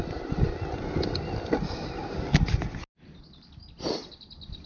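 Mountain bike riding over rough, bumpy grass: a steady rumble of wind and tyre noise with scattered rattles and knocks. It cuts off abruptly about three seconds in, and a much quieter stretch follows with one short burst and then a quick, even run of faint high ticks.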